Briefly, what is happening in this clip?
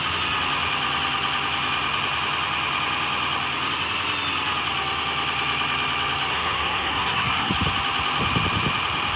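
The 6.0L V8 diesel of a 2003 International 4200LP bucket truck running at idle, with a whine from the Versalift boom's hydraulics that wavers in pitch as the boom is lowered.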